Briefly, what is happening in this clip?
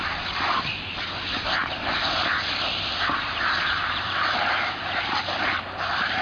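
A German Shepherd snapping and biting at a lawn sprinkler's water spray, making dog noises over the steady hiss of the spray.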